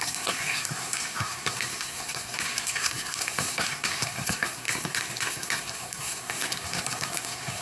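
A utensil stirring thick fish-bait paste in a plastic bowl, tapping and scraping against the bowl's side in irregular clicks, several a second and uneven in loudness.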